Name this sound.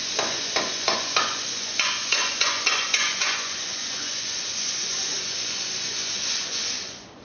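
gas jet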